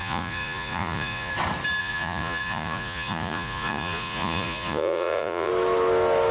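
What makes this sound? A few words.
steam locomotive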